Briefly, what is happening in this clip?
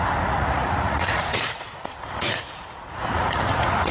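Shotguns firing at driven game birds: about six shots.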